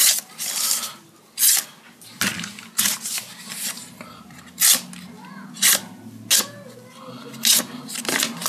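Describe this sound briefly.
A sharp knife blade slicing through pieces of paper in about a dozen quick, crisp cuts at irregular intervals, testing the edge's sharpness.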